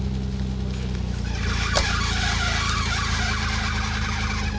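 GAZ Volga's engine running steadily, its note shifting about one and a half seconds in. A rasping noise rides over it for about three seconds, with a sharp knock near the start of it.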